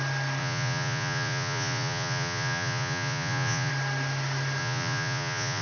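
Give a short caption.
Gottschild HBS 2500 automatic sanding and polishing machine working a lacquered MDF panel with its random orbital sanding head.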